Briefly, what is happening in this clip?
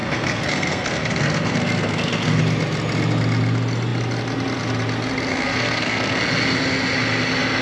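An engine idling: a low, steady hum.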